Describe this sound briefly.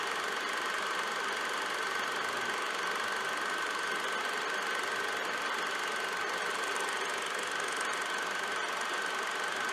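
Film projector running: a steady mechanical whir with a constant high whine, unchanging throughout.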